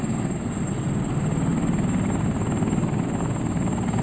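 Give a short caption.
Twin-turbine CH-53 heavy-lift helicopter hovering low and rising with an underslung sandbag load. Its rotor beats steadily at an even, loud level throughout.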